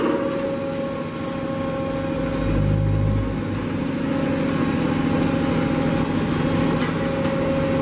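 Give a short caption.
Refuse trailer's hydraulic system running with a steady, even-pitched hum, with a few metallic clanks from the moving steel panel and ram.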